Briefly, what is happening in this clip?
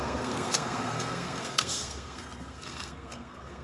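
Steady rumble of road traffic.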